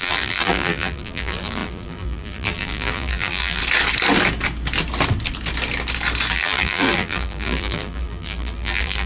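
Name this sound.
card pack wrapper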